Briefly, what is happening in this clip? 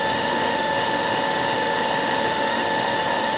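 Movie projector running steadily: an even motor whir with a fast mechanical clatter and a constant whine.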